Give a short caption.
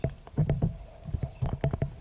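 Water slapping and sloshing against a kayak hull over a low rumble, with many irregular sharp knocks and clicks from the boat and fishing gear being handled.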